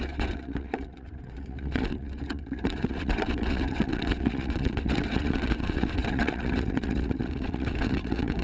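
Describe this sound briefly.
Kona hardtail mountain bike ridden fast down dirt singletrack: steady wind rush on the helmet-camera microphone over the tyres rumbling on the trail.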